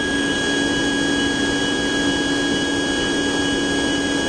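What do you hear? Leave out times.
Steady, unchanging drone of a Cessna 150 in cruise flight, a low hum with a few thin high tones held over it.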